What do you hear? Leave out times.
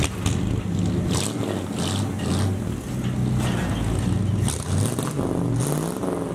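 Old pickup-truck and car engines running and being driven, with revving.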